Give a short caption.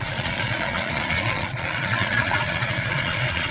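RC tubular-chassis crawler driving through a muddy water-filled ditch: its motor runs with a steady low hum while the wheels churn and splash the water.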